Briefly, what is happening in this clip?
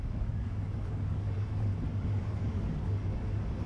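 Nissan X-Trail fording a shallow river: a steady, loud low rumble of the engine and tyres mixed with water rushing and splashing around the car, picked up by a camera mounted outside on the vehicle.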